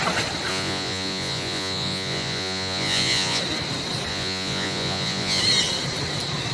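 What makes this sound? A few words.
animal calls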